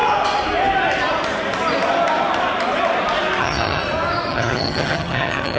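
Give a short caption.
Dodgeballs being thrown, bouncing and hitting on a hardwood gym floor, repeated thuds through a dodgeball game, with players' shouts and chatter echoing in the large gymnasium.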